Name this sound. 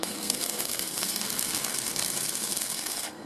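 welding arc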